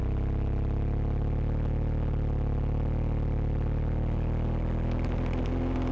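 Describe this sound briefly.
Vehicle engine running loudly under way, its pitch rising and falling as it speeds up and slows down, with a steady low rumble of road noise.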